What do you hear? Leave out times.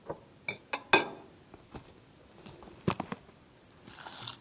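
Kitchen handling noise while making sandwiches: scattered sharp knocks and clicks of things being picked up and set down.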